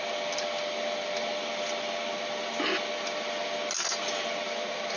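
A sharp metallic clink about four seconds in, with a softer knock a second before, over the steady hum of a CNC lathe. The clink comes from steel tooling being handled during a change to the boring bar on the quick-change tool post.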